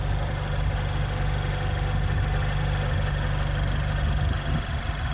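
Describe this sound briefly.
Mazda Miata's Skyactiv-G four-cylinder engine idling steadily, just after an oil change.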